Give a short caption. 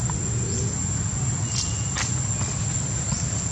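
Steady high-pitched insect drone over a low rumble, broken by a few sharp clicks and two brief faint high chirps.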